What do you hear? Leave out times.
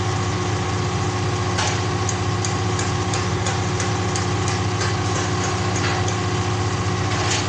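Truck-mounted crane's engine running steadily to drive the crane.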